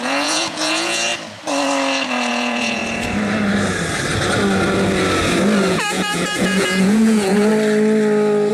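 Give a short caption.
Rally-sprint cars, BMW 3 Series and a Lada among them, with their engines revving hard and the pitch climbing and dropping again and again through throttle blips and gear changes. Tyres squeal as the cars slide through the corners.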